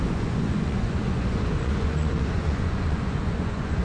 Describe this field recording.
Near the railroad tracks, Train traveling through, Zoom H6 +Rode NT4